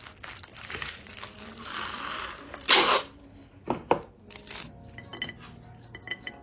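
Plastic cling wrap rustling and being pulled off cut papaya halves, with a short loud crinkling rip about two and a half seconds in. Two sharp knocks follow about a second later, then a metal spoon lightly scraping seeds out of the papaya.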